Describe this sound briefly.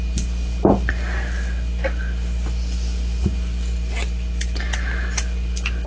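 Small plastic gel polish bottle and swatch stick being handled on a table.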